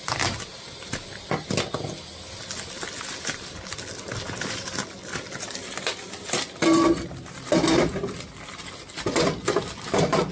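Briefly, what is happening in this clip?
Kitchen handling noise: scattered knocks and clatter of a cooking pot with rustling of corn on the cob in its plastic wrapping.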